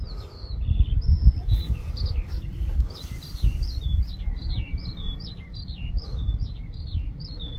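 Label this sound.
bird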